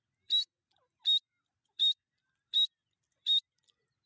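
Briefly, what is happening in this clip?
Grey francolin calling.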